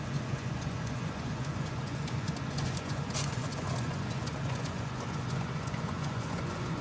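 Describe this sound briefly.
Steady low mechanical hum, unchanging throughout, with a few faint sharp clicks.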